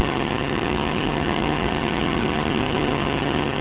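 Electric radiator fan of a 1988 Dodge 2.2L running steadily with the engine idling, heard from inside the cabin; the engine computer has switched the fan on to bring the engine temperature down.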